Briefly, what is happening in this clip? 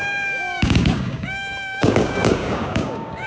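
Aerial firework shells bursting overhead in a quick series of sharp bangs, about a dozen of them.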